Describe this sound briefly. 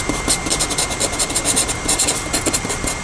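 A pen writing on paper by hand: a quick, irregular run of short scratchy strokes.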